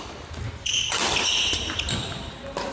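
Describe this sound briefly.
Badminton doubles rally: rackets strike the shuttlecock several times, with short high squeaks of court shoes on the gym floor and footsteps as the players move.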